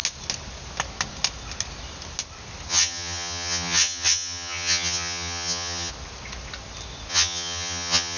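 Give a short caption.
Wood fire of thin kindling sticks crackling, with sharp irregular pops, some much louder than others. Small birds call in the background with short falling whistles.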